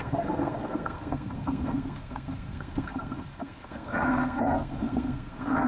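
Muffled underwater sound through a camera housing: a low murmur with scattered faint ticks, then a few short muffled surges in the second half.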